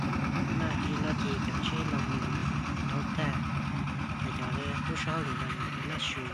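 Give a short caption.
Engine of a small farm truck running steadily, heard from on board, with a rapid low pulsing.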